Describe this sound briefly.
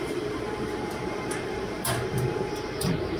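Steady whir of the cooling fans and air conditioning running in a cell site equipment shelter.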